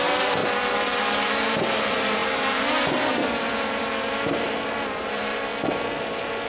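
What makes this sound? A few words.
drone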